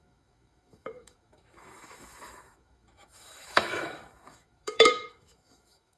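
A glass mixing bowl and metal cake pans being handled on a stone countertop while batter is scraped out with a silicone spatula. There is a light knock, two stretches of scraping and rubbing, and sharp clinks about three and a half and four and a half seconds in, the last the loudest.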